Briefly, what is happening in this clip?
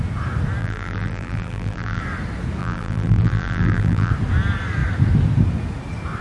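Crows cawing repeatedly in short, arched calls, over a low, uneven rumble.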